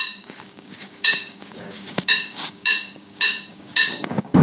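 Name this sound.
taps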